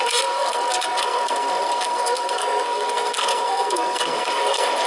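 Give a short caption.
Potting soil, roots and small rocks scraping and clicking as a large plant's root ball is worked out of a pot lying on its side, with soil spilling onto the table. The sound is irregular small clicks and crackles.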